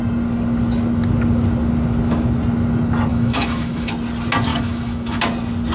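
Metal spatula scraping across the oiled flat steel top of a Blackstone griddle, with a light sizzle of hot oil and a steady low hum underneath. About four sharp scrapes and clinks come in the second half.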